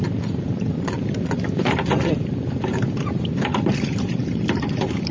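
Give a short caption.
Scattered sharp knocks and clicks as a hand long line is worked over the side of a small wooden outrigger fishing boat, over a steady low rumble.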